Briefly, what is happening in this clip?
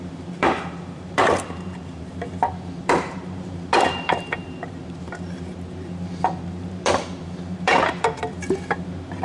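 Kindling being split: about twenty sharp chopping strikes into wood at an uneven pace, some in quick pairs.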